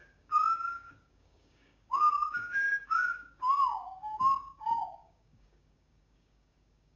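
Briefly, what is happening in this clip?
A person whistling a short tune in quick phrases that glide up and down in pitch.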